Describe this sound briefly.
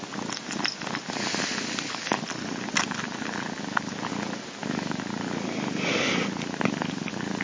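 Kitten purring faintly and steadily while suckling, with scattered small clicks.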